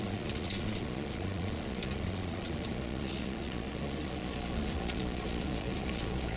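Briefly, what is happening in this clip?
Steady engine and road noise of a tour coach driving at highway speed, heard from inside the cabin, with a couple of brief sharp clicks.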